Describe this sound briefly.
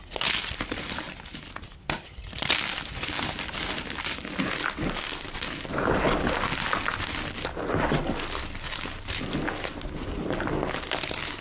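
Powder-coated chalk blocks crushed in the hands.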